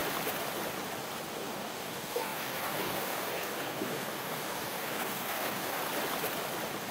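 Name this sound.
waves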